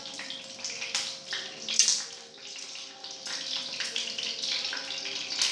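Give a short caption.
Mustard oil sizzling and crackling in a frying pan, with many sharp pops over a steady hiss, and a steady hum underneath.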